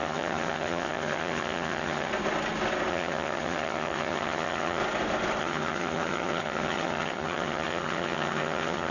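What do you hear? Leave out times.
KD 100 rice huller (selep padi) fitted with a bran sieve, running steadily while milling rice: a dense, even mechanical din with a constant hum beneath it.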